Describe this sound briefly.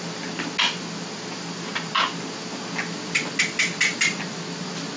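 A few sharp clicks and taps from equipment being handled.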